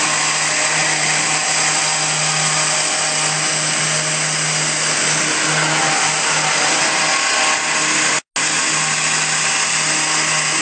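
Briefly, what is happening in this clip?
High-pressure water jet at about 15,000 psi from a hand-held dump gun with a rotating nozzle, blasting a heat exchanger tube bundle.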